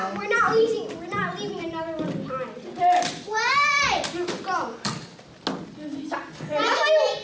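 Children talking and calling out while playing, with a few sharp clicks between their voices.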